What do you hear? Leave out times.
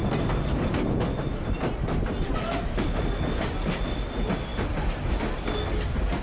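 White Pass & Yukon Route passenger coach rolling along the narrow-gauge track, heard from the side of the moving car: a steady low rumble of the wheels with a rapid clickety-clack over the rail joints.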